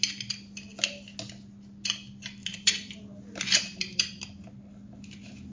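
Steel laminations and a sheet-metal clamp of a small transformer being handled and fitted onto the core: a run of sharp metallic clinks and scrapes, dying away for the last second or so. A faint steady hum sits underneath.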